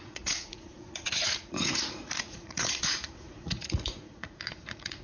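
Irregular small metallic clicks and clinks as a Schlage deadbolt cylinder is handled and a metal rod is worked into its back to take it apart.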